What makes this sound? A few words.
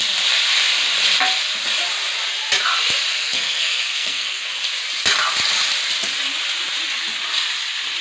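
frying food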